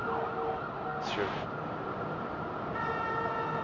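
Emergency vehicle siren sounding from the street, its tone switching back and forth between pitches and then holding one steady note near the end.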